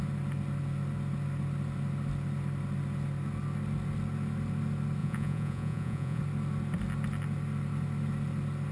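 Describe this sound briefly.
Boat's outboard motor running steadily at cruising speed, a constant low drone, with wind rushing over the microphone and water hissing past the hull.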